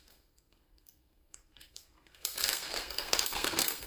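Plastic underwear packaging crinkling as it is handled. After a quiet stretch with a few soft rustles, steady crinkling starts about two and a half seconds in.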